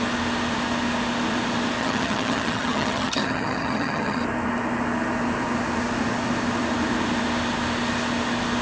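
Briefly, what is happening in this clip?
Steady machine hum with a constant low-pitched tone and a fainter higher one, unchanging throughout.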